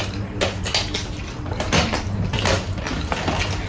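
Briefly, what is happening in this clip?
Eating by hand: wet squelching as fingers mix rice into curry gravy and scoop it up.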